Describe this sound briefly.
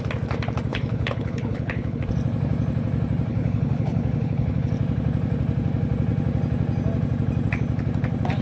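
Indistinct voices in the background over a steady low hum that sounds like an engine running.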